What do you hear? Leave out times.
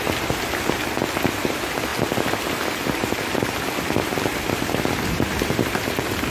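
Steady light rain, with a dense, even hiss of countless small drop impacts close by.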